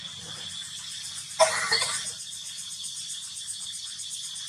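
Steady, high-pitched chirring of insects. About one and a half seconds in, a sharp click and a brief burst of noise cut across it.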